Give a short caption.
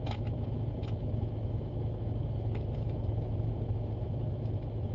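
Texan 550 light sport aircraft's propeller engine running steadily at low power, as when taxiing, heard as a steady low drone from inside the closed cockpit.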